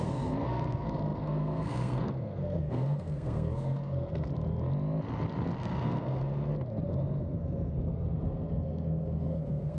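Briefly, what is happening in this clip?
KTM adventure motorcycle engine running under way on a gravel road.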